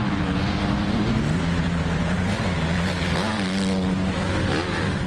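Motocross dirt bike engines revving, their pitch rising and dropping again and again with the throttle as the riders take the jumps.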